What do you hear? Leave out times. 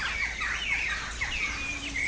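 Birdsong ambience: several birds singing and chirping.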